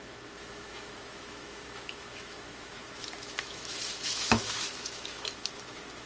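Handling noise as plastic dye squeeze bottles are swapped over a plastic-covered table: quiet room tone at first, then crinkling of plastic and a few light clicks from about three seconds in, with one sharp knock about four and a half seconds in.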